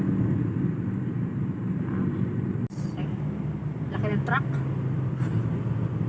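Steady low road and engine rumble inside a moving car, with a brief break about three seconds in.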